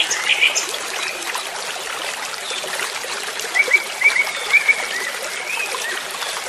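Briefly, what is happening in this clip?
Small woodland stream running over rocks in a steady rush. A songbird sings about six short phrases of quick, high notes over it, louder than the water.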